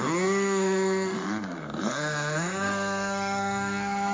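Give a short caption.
Super Tiger Bluehead two-stroke glow engine on a model airplane running at high speed and throttled back to a low idle and up again several times.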